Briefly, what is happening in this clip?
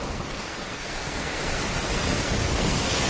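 Sea surf: waves breaking and washing in, a steady rush of water that swells in surges, with wind buffeting the microphone.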